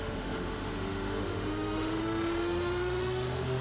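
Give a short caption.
Motorcycle engine running on the move, its pitch rising slowly as the bike gathers speed, over a steady rush of wind and road noise.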